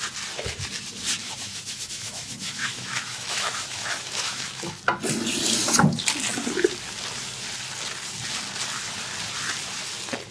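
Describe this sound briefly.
Fingertips scrubbing shampoo lather into hair and scalp: a continuous close-up wet scratching and rubbing of quick strokes.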